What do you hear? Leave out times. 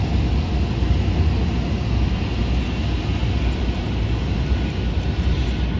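Calgary CTrain light rail train (Siemens S200 cars) passing at street level.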